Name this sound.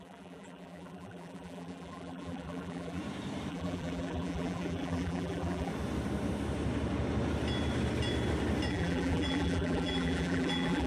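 freight train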